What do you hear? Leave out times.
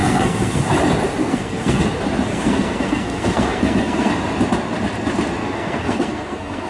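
281-series Haruka limited express electric train pulling out of the station: its motor whine rises as it speeds up.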